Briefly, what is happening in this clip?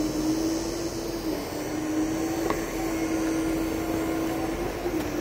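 A faint, steady low hum from an unseen machine, its pitch dipping slightly a few times.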